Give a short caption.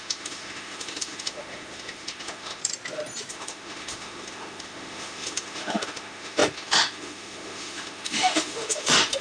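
Scattered clicks and knocks of tools, screws and plastic trim being handled during bumper removal.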